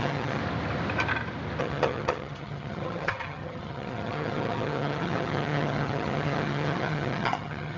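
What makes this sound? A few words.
dish conveyor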